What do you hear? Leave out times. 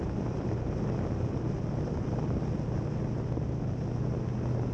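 Kawasaki Z650's parallel-twin engine running under way.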